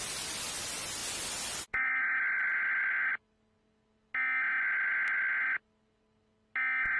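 Television static hiss for about two seconds, then an emergency-broadcast alert tone sounding three times. Each steady beep lasts about a second and a half, with about a second of silence between them.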